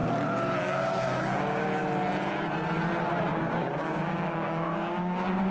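Several jokkis folk-race car engines running hard at once, their overlapping pitches rising and falling as the cars race around the circuit.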